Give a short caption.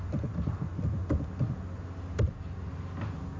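Computer keyboard keys clicking at an uneven pace during typing, about a dozen keystrokes.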